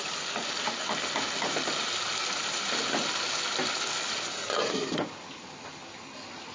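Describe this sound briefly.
Beef liver curry sizzling in a nonstick pot while a spatula stirs it, with scattered scrapes against the pot.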